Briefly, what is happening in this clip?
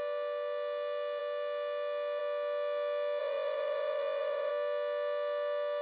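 Broadmoor Hospital's escape-warning siren sounding its test, holding one steady, unchanging pitch.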